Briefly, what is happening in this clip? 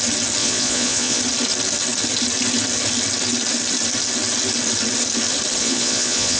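Kitchen sink tap running steadily at full flow, water streaming into the sink.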